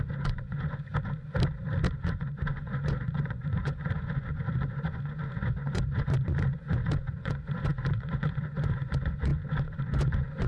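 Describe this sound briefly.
Windsurf longboard running fast over choppy water, heard through a camera mounted on its nose.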